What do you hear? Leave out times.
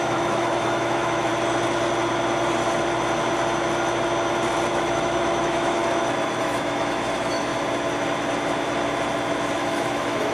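CPP film extrusion line running: a steady, loud machine hum and whine, several constant tones over a broad hiss.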